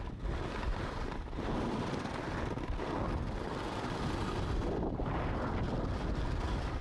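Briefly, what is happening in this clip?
Wind rushing over the camera's microphone at skiing speed, mixed with the hiss and scrape of skis running over groomed snow; the noise swells and eases from moment to moment as the skier turns.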